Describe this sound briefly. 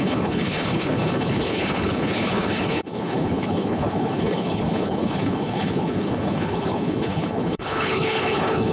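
Steady running noise of an express passenger train at speed.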